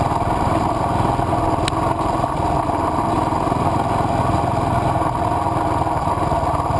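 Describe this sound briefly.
A KTM adventure motorcycle's engine running steadily under way on a dirt trail, picked up close by a camera mounted on the bike.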